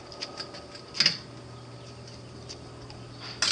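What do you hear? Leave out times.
A few sharp clanks and knocks as a chicken plucker's drum and metal frame are manhandled.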